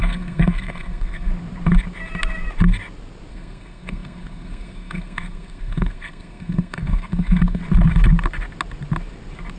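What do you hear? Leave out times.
Mountain bike rattling and clattering over a rough stone-flagged trail, with a steady low rumble and frequent irregular knocks from the wheels and frame striking bumps.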